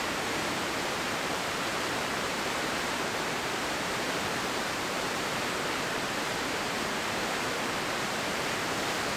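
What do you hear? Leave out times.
Crystal River rushing over the falls below the mill: a steady, unbroken rush of whitewater.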